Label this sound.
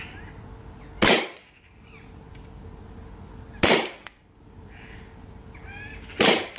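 airsoft pistol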